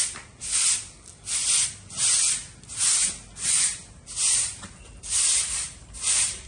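Short straw hand broom swept in quick strokes over wet concrete, a rhythmic swishing about two strokes a second.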